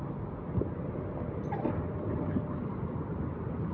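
Steady engine and road noise of a moving motor scooter, with no distinct pitch or revving.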